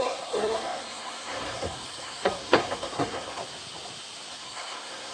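A hollow plastic drum knocking against concrete steps, several sharp knocks close together about two and a half seconds in, over a steady hiss.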